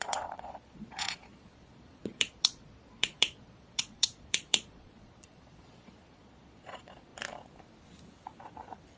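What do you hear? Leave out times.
Scattered light clicks and taps at irregular intervals.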